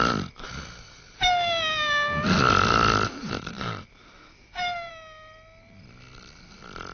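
Comic snoring from sleepers: harsh rasping snores alternate with whistled exhales that slide down in pitch, twice over, then fade to a weaker snore near the end.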